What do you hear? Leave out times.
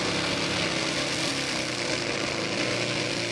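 Supercharged methanol-burning Chevy big-block V8 of a mini pulling tractor running hard under load as it drags the sled, its pitch wavering.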